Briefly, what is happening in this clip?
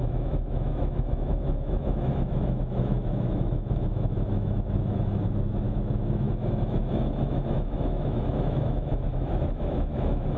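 A road vehicle driving on, its engine and road noise running steadily, the engine's pitch drifting gently up and down.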